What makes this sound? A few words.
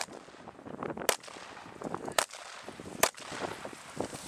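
skis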